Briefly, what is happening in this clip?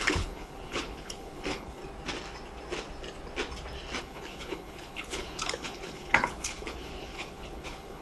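Two people chewing and biting food.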